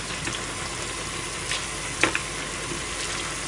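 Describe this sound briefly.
Beef, onion and shirataki noodles simmering in broth in a frying pan, bubbling steadily, while a metal ladle stirs the pan and spoons the broth over the meat.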